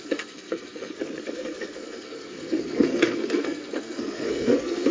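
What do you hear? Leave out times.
Small four-wheel-drive off-roader's engine running at low revs, growing steadily louder as it comes down a dirt track toward the microphone, with a few sharp clicks and knocks along the way.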